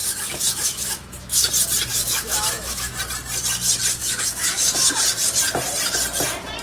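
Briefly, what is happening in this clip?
Knife blade scraped back and forth on a flat sharpening stone in quick, even strokes, with a couple of short pauses.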